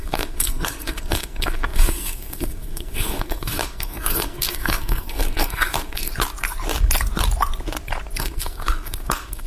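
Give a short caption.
Close-miked biting and chewing of a frozen passion fruit pop on a stick: a continuous stream of small, crisp crunches of the pulp and seeds.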